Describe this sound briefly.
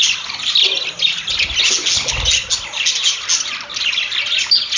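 A flock of budgerigars chattering and chirping without a break, with occasional brief low thumps.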